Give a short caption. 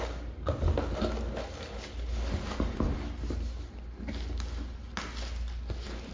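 Plastic packaging crinkling and rustling as air-cushion bubble wrap and plastic wrapping are handled and pulled from a cardboard box.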